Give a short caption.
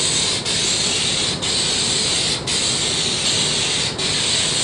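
Aerosol can of gloss black appliance epoxy spraying in a steady hiss.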